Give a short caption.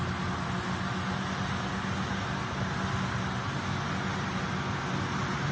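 Larue D97 single-stage snow blowers on Caterpillar wheel loaders working flat out, a loud, steady diesel drone with the rush of snow being thrown.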